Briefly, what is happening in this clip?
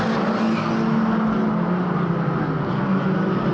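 Engines of a pack of banger racing cars running around the track, several at once, rising and falling in pitch as the drivers rev.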